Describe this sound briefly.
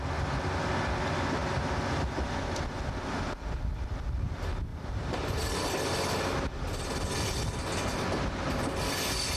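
DE II diesel multiple unit running at low speed, its engine and running gear rumbling steadily.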